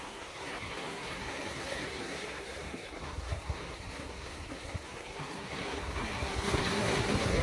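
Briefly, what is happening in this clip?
Sea waves washing against shoreline rocks, with wind buffeting the microphone.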